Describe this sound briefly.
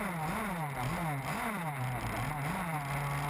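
Motor of a large radio-controlled racing catamaran, recorded on board.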